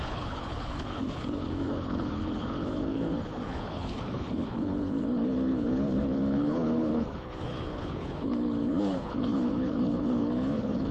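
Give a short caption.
Enduro dirt bike engine heard from on the bike, revving up and down repeatedly as the throttle is opened and closed over rough ground.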